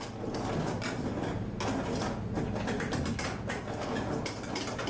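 Wire whisk stirring crushed Oreo cookies through an ice cream base in a stainless steel bowl, its wires scraping and clicking against the metal rapidly and without pause.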